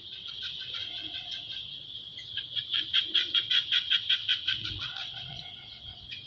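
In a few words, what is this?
animal call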